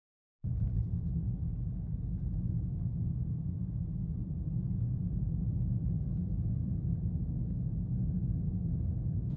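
Steady low road rumble of a car being driven, heard from inside the cabin; it cuts in suddenly just under half a second in after a moment of silence.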